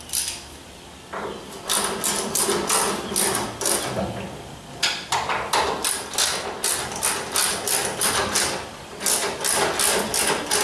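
A ratchet clicking in quick, even runs, several clicks a second, in three spells with short pauses between, as it works on the parking brake assembly at the firewall.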